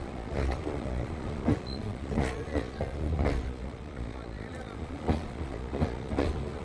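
Express train's coaches running along the track, heard from beside the moving coach: a steady low rumble with irregular sharp clicks of the wheels over the rails.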